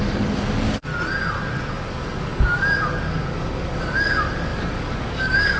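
A bird calling over the steady hum of city traffic: a whistled note repeated four times, about every second and a half, each one held and then dipping in pitch. A single low thump comes about two and a half seconds in.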